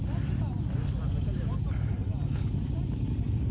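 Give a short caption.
Enduro motorcycle engines running and revving.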